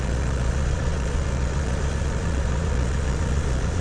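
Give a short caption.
Tractor engine running steadily while it pulls a mole plough through the ground to lay water pipe.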